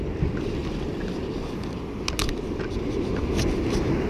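Surf washing and breaking against jetty rocks, with wind rumbling on the microphone, and a couple of sharp clicks a little over two seconds in.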